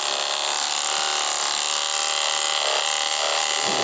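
Electric dog-grooming clipper running with a steady, even buzz as it is pushed up through a miniature schnauzer's neck coat.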